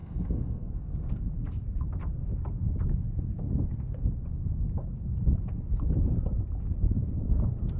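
Wind buffeting the microphone, a steady low rumble, with light irregular ticks and small splashes over it.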